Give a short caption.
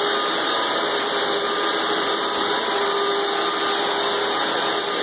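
Wet/dry shop vacuums running steadily, a constant motor drone with a steady hum, as they suck up floodwater.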